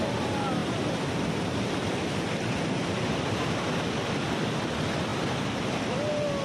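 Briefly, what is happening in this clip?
Athirapally Falls' mass of falling water: a steady, loud, even rush of white water that never lets up.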